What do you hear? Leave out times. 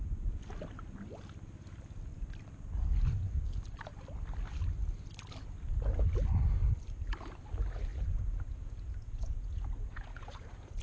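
Kayak paddle strokes in calm river water.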